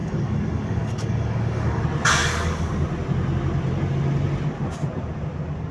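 Interior of a Bogdan A20111 city bus under way: the engine drones steadily with road noise, and about two seconds in there is a short hiss of compressed air from the bus's pneumatics, with a couple of light rattles.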